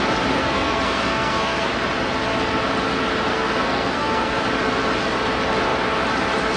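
Steady drone of a large cargo ship's engines heard across open water, with a few faint steady tones over an even rumbling noise.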